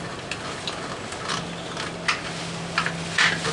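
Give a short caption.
A handful of small, sharp, irregular clicks and ticks from the screw-terminal block of a burglar-alarm control panel as a wire is pushed into the tamper terminal and its screw is worked.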